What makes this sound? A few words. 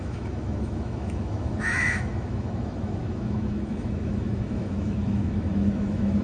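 crow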